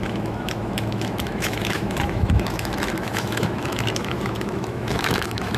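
Plastic Pedigree Rodeo dog-treat pouch crinkling and crackling as it is handled to take a treat out, in irregular clicks with a denser, louder burst about five seconds in.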